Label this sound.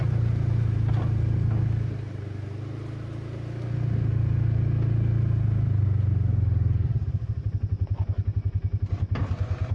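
utility vehicle engine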